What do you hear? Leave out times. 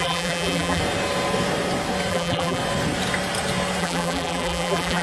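Engine of a tracked carrier vehicle running steadily at an even pitch as it crawls over large rocks, with its tracks and the stones crunching beneath it.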